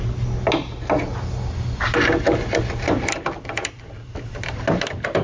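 Irregular metal clicks and knocks from a hand wrench working a rear bumper bolt loose and from the bumper being handled, over a low steady hum that stops about two seconds in.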